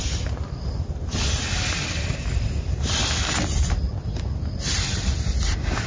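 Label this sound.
sleeping pad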